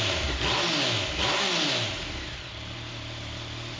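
Yamaha MT-09's inline three-cylinder engine blipped three times in quick succession, the revs rising and falling each time, then settling back to a steady idle.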